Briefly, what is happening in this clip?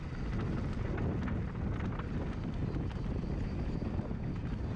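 Mountain bike ridden fast downhill on a dirt and gravel trail: a loud, steady rush of wind buffeting the camera's microphone over tyres rolling on loose dirt, with constant small rattles and knocks from the bike over bumps.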